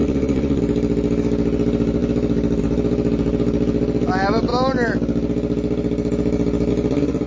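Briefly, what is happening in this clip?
Kawasaki Ninja 300 parallel-twin engine idling steadily through a newly fitted short aftermarket muffler, just after being started.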